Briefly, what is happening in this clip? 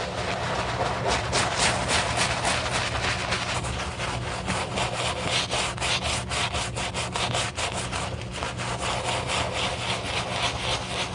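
Shoe-cleaning brush scrubbing soap lather over a leather loafer: rapid, continuous back-and-forth bristle strokes, a dense scratchy rubbing.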